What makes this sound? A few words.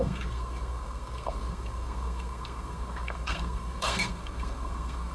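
ladle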